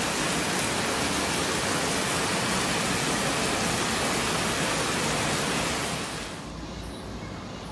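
Steady rain falling, an even hiss. About six and a half seconds in it gives way to quieter outdoor ambience with high, pulsing insect calls from cicadas and grass insects, repeating under a second apart.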